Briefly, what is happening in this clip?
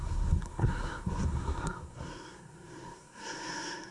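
Mountain bike rolling over a narrow wooden plank bridge: a low rumble and clatter of tyres on the slats with wind buffeting the camera microphone.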